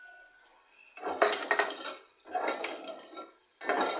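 A steel ladle scraping and clattering against an aluminium pot as pieces of beef liver are stirred in oil and garlic-ginger paste. It comes in three strokes about a second apart, starting a second in.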